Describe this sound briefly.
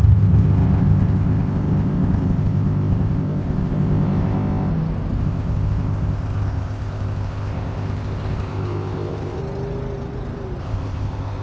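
Road traffic.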